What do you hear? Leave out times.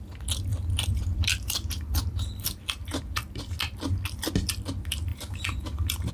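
Close-miked chewing of rice and fried okra, with many sharp, wet mouth clicks and smacks throughout over a steady low hum.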